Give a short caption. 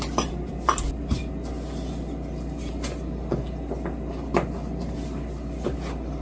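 Scattered light knocks and taps of a wooden rolling pin on a silicone baking mat over a wooden table as soft yeast dough is rolled out.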